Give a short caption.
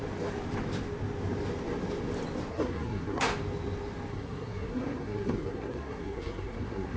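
Train running along the track, heard from on board: a steady hum from the drive with wheel-on-rail rumble.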